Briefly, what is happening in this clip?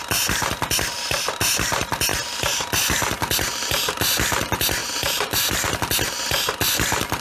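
Cobra electric cigarette-tube filling machine running continuously, a fast, even mechanical clatter as it cycles through stuffing tobacco into tubes and ejecting finished cigarettes, over a faint steady whine.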